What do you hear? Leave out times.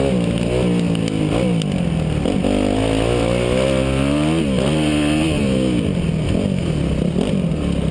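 Yamaha motocross bike's engine heard from on the bike as it is ridden.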